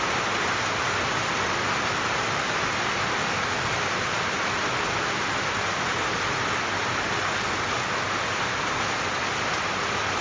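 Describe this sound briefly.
Steady rain falling on leaves, heard from under a roof.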